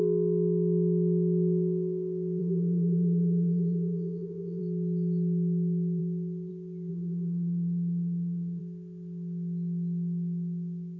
Rue de l'Église, Flines-lès-Mortagne, France - Flines-Lez-Mortagne (Nord) - église
Flines-Lez-Mortagne (Nord)
église - Tintement manuel cloche aigüe
Hauts-de-France, France métropolitaine, France